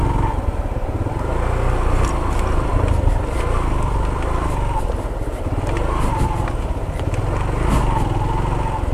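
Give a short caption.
Motorcycle engine running while riding.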